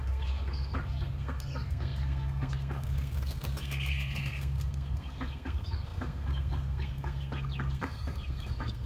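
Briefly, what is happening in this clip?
Muscovy ducks at a shallow basin of water: ducklings splashing and paddling, with bursts of wing-flapping from the adult duck.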